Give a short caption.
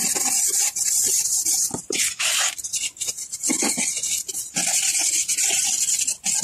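Pencil scratching across paper in repeated shading strokes, with a few brief pauses where it lifts off the page.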